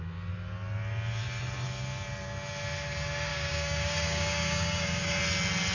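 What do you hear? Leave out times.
A motor's steady drone that slowly grows louder, as of an engine approaching.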